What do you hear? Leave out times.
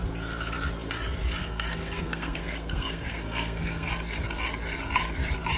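Metal spoon stirring coffee in a glazed ceramic cup: quick repeated clinks and scrapes against the cup's sides, some with a short ring.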